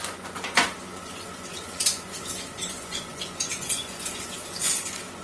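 Plastic dessert cups knocked and set down on a counter: two sharp clicks about half a second in, followed by a run of small light clicks and handling rustles.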